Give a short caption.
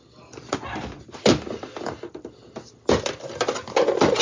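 Things being rummaged through and moved about by hand: bursts of rustling and crinkling with sharp plastic clicks and knocks, broken by short silent gaps.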